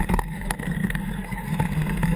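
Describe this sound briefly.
Electric motor and gear drivetrain of an Axial Wraith RC truck running steadily, picked up by a camera mounted on the truck, with many small knocks and rattles as it drives over the ground.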